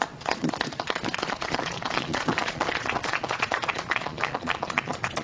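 Audience applauding with hand claps, which stop abruptly near the end.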